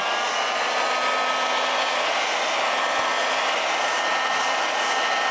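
Heat gun blowing air, its motor whine rising as it spins up and settling to a steady pitch about a second in, then running steadily.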